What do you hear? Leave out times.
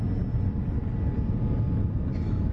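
Airliner cabin noise: a steady low rumble of engines and airflow.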